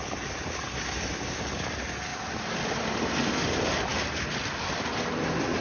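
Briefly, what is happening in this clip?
Wind blowing across the microphone.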